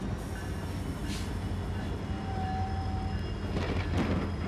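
GE diesel locomotives of Canadian Pacific rolling slowly past: a steady low engine rumble with wheel and rail noise, a short steady whine about two seconds in, and hissing rattles near the end.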